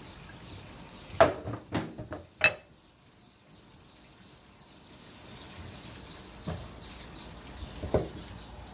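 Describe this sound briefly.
Cleaver cutting papaya on a chopping board.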